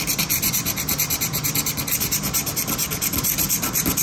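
A Texas Lottery Loteria scratch-off ticket being scratched, the coating rubbed off in rapid, even back-and-forth strokes.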